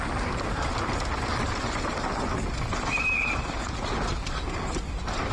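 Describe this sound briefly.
Commencal Supreme DH 29 downhill mountain bike ridden at race speed down a loose, stony dirt track, heard from a camera on the rider: knobby tyres crunching over gravel, the bike rattling, and wind rushing over the microphone.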